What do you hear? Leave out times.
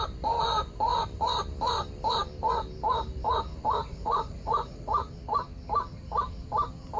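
White-breasted waterhen (ruak-ruak) calling.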